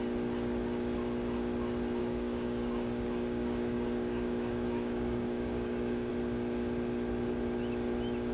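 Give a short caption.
Steady motor hum with a strong low tone and evenly spaced overtones, unchanging throughout.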